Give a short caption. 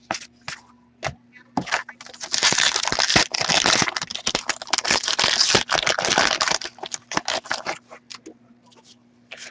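A trading-card pack wrapper being torn open and crinkled by hand: a few scattered clicks and taps of cards being handled.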